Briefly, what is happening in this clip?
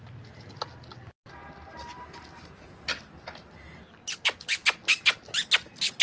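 Calf suckling at a goat's udder, its mouth making sharp wet smacking clicks.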